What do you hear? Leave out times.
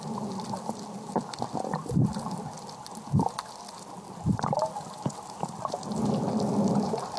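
Muffled underwater sound picked up by a camera held under water: a dull wash of water with irregular low knocks and gurgles.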